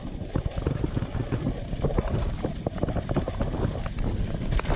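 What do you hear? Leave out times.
Mountain bike riding over a rough dirt trail: wind on the microphone and tyre noise, with the bike rattling and knocking over bumps.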